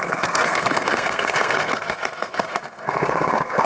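Airsoft guns firing rapid full-auto strings of shots as covering fire, each shot a sharp crack; the shots come faster and closer together from about three seconds in.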